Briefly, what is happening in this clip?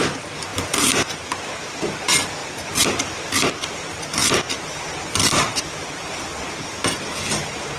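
Knife chopping garlic and onion on a plastic cutting board.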